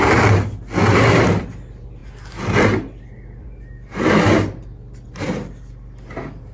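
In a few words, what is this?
quern stone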